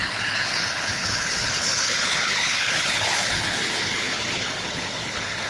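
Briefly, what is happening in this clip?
Floodwater swishing and sloshing against a vehicle wading slowly along a flooded street, rising in slow swells, over a steady low engine hum.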